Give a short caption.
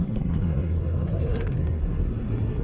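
Mitsubishi Fuso Aero Ace coach heard from inside the passenger cabin: the diesel engine and road noise as the bus slows.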